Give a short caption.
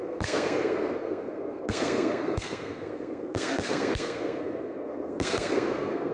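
Jorge 'Imagine' fireworks cake firing a long run of shots.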